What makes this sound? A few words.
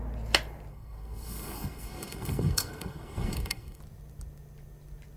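bed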